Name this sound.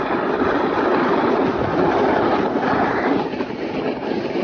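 snowboard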